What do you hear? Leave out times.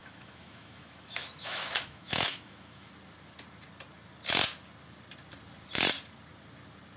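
Socket wrench turning bolts on a Nissan MR18 engine block.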